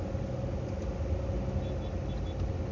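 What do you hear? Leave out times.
Car cabin noise while driving: a steady low rumble of engine and tyres on the road, heard from inside the car, with a faint steady hum above it.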